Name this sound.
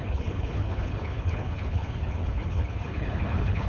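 truck engine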